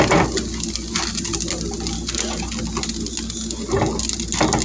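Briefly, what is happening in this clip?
Slices of bread toasting in a nonstick frying pan: frequent small crackles, with a few louder taps as the slices are turned over by hand.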